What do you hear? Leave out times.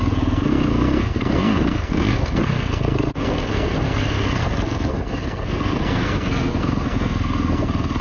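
Dirt bike engine revving up and down as it is ridden along a rough woodland single-track trail.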